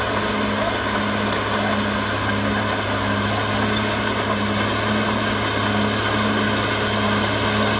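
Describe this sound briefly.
Caterpillar D6R XL bulldozer's diesel engine working as the dozer pushes a load of earth with its blade, a loud steady drone.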